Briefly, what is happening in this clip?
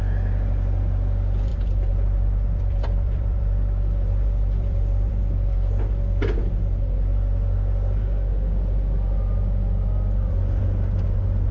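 John Deere 60G mini excavator's diesel engine running steadily, with a low rumble and a steady hum, and three or four sharp knocks spread through as the machine works, each followed briefly by a faint whine.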